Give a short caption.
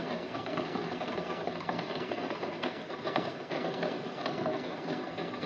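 Eggs rattling against each other and the bottom of a steel saucepan in a rolling boil: a fast, steady clatter mixed with bubbling water.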